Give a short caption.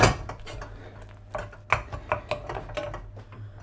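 A utensil working in a steel saucepan of thickening cranberry sauce.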